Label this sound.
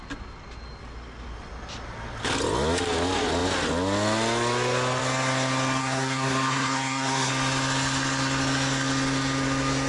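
garden power tool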